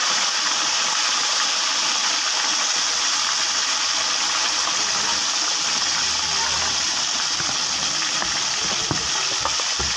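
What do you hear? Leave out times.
Whole tilapia deep-frying in hot oil in a wok: a loud, steady sizzle that comes on suddenly as the fish goes into the oil and holds even as more fish are added.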